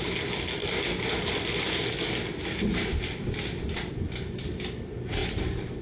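A dog snatching a plastic-wrapped package off a kitchen counter: rapid crinkling and clicking, and a dull thump about two and a half seconds in as it drops to the floor. After that come sparser clicks of its claws on a hardwood floor as it trots off.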